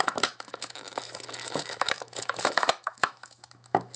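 Clear plastic packaging crinkling and crackling as hands squeeze and handle it. The crackles come thick and fast for about three seconds, ease off briefly, then a sharp crackle comes near the end.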